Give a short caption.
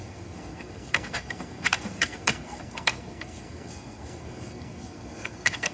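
Stainless-steel deshedding tool raking through a dog's short double coat, heard as clusters of short, sharp scratchy clicks in strokes.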